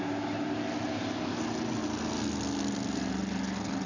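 Engines of several dirt-track race cars running at speed around an oval. About halfway through, one car passes close by, bringing more hiss and an engine note that slides gently lower.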